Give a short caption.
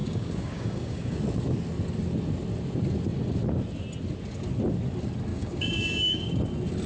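Engine and road noise of a moving vehicle in city traffic.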